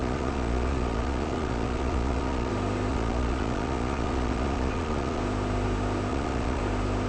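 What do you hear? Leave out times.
Aquarium filter pump running: a steady electric hum over a constant hiss of moving water.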